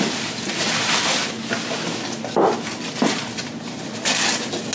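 Plastic packaging crinkling and rustling as a plush toy is unwrapped, with a sharp knock about two and a half seconds in and a click near the end.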